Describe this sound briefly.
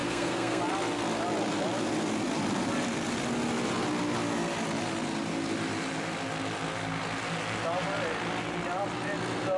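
A pack of racing kart engines running at speed around a dirt oval, several engine notes overlapping, their pitch rising and falling as the karts lift and accelerate through the turns.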